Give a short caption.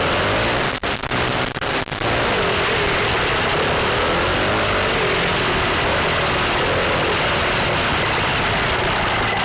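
Dirt bike engine running loud and close while riding, its pitch rising and falling with the throttle.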